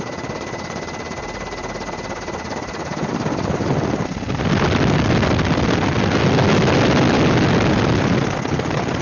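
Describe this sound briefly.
Steady rushing noise of a helicopter's engine and rotor with wind, as heard from an aerial camera platform.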